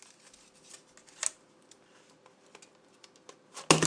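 Hard plastic packaging being worked by hand to free a mouse, with scattered faint clicks and a stronger tick about one and a half seconds in. A loud sharp clack comes near the end.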